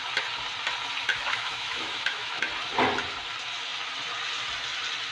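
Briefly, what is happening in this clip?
Onion, ginger, green chilli and garlic paste sizzling in hot oil in a steel kadhai. A steel spoon clicks repeatedly against the plate and pan as the paste is scraped in.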